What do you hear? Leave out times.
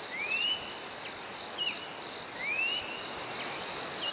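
Forest insect chorus at dawn: a steady high trill over a dense hiss of insects.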